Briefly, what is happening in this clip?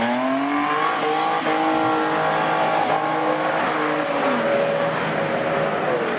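Off-road 4x4 engines working in mud, heard in several edited segments.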